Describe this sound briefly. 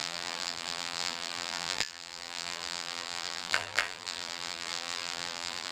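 A spoon and a spatula tapping and clinking against a ceramic bowl and plate while sauce is served: a few scattered sharp clicks over a steady hiss.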